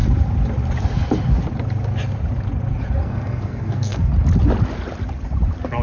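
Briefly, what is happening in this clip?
Steady low rumble of wind and water around a small flats skiff, broken by a few sharp knocks from the boat or tackle.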